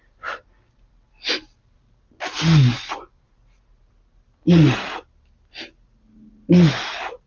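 A man breathing hard through a set of dumbbell lateral raises: short sharp breaths, and three voiced, effortful exhales about two seconds apart, each falling in pitch.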